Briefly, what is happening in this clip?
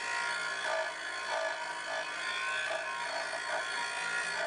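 Bench grinder's wire wheel running against an oil pan's sealing flange, scouring off old silicone sealant: a steady whine with scratchy grinding.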